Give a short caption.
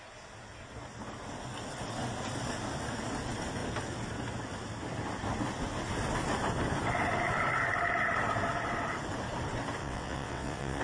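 Vekoma Junior steel roller coaster train running along its track.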